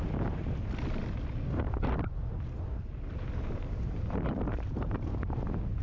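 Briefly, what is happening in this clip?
Wind buffeting a helmet-mounted camera's microphone during a fast mountain-bike descent, a steady low rumble, with uneven bursts of rattling and tyre noise as the bike runs over the dirt jumps and bumps.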